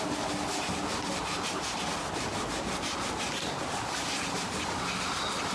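Cloth rubbing T-Cut metal polish over a tarnished brass door-handle backplate in repeated short back-and-forth strokes: a faint, steady scrubbing.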